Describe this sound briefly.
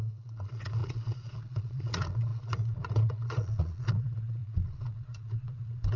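A racing firesuit's fabric rubbing and knocking against an onboard camera, giving repeated short scrapes and thumps over a steady low engine hum.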